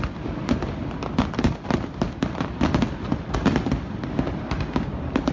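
Aerial fireworks display going off in a dense, continuous barrage: many sharp bangs and cracks a second, overlapping one another.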